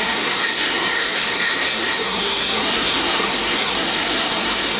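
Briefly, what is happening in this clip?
Router on a Torque Workcentre running at full speed and cutting a recess into a wooden board at final depth, with a dust collector running alongside: a steady whine over a hiss.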